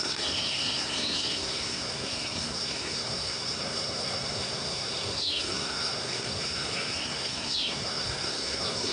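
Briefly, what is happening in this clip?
Forest ambience: a steady high-pitched drone of insects.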